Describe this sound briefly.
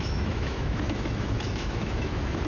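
Double-stack intermodal freight cars rolling past close by at speed: a steady loud rumble of steel wheels on rail with repeated clicks as the wheels cross rail joints.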